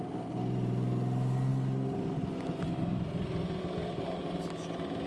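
Turbocharged RB20 straight-six in a Nissan 240SX running while driving, heard from inside the cabin. The engine note swells for about a second and a half near the start, then holds a steady drone.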